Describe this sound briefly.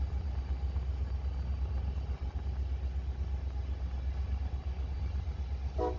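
Steady low rumble of the moving freight train and road noise.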